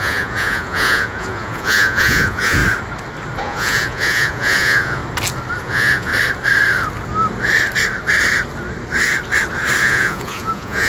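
Birds calling: runs of short repeated calls, two or three a second, with brief pauses between runs, thinning out near the end.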